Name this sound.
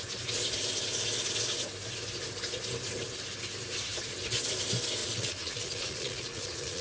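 water tap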